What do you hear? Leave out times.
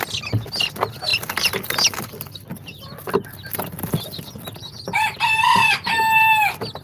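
Young chicks peeping, with several loud bursts of quick repeated calls between softer peeps, and scattered light knocks.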